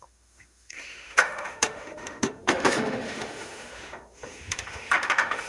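Handling noise: irregular rustling and knocking with sharp clicks, in two spells, the first starting about half a second in and the second near the end.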